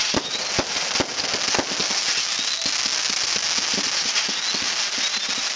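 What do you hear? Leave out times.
Aerial fireworks going off in rapid succession: a dense, sizzling crackle of bursting stars punctuated by sharp bangs.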